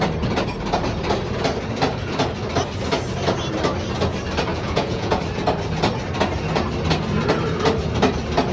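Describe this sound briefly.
Ride train rolling through a mine tunnel.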